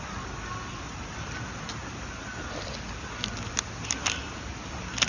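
Plastic food wrapper crinkling in short, sharp crackles that start about halfway through and grow strongest near the end, over a steady faint hiss.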